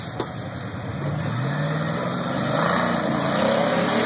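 Rock buggy engine revving, its note rising in pitch from about a second in and growing louder as the buggy drives out of the water and climbs a steep rock ledge under load.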